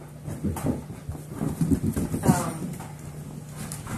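Young golden retriever mix puppies playing, with short puppy yips and one higher whining yelp about two and a half seconds in, over scattered light thumps and scuffles of paws and bodies.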